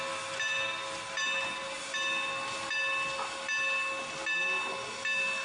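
Bell of Norfolk & Western No. 475, a steam locomotive, ringing steadily as it moves, about one clang every three-quarters of a second, each ring fading before the next. A light hiss of steam runs underneath.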